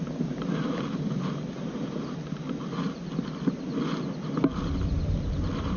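Spinning reel being wound in a lure retrieve: a soft, repeating sound about twice a second, with one sharp click a little past three-quarters of the way through.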